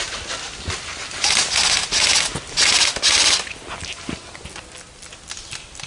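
Airsoft rifle firing on full auto: three short bursts of rapid shots in quick succession, about one and a half seconds in.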